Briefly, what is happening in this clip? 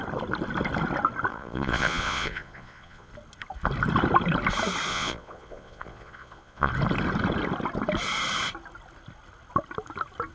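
Scuba diver breathing through a regulator underwater.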